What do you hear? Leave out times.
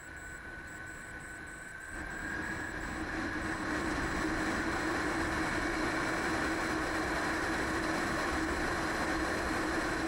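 Motorcycle riding noise from a helmet camera: wind rushing past in gusts over a steady engine hum.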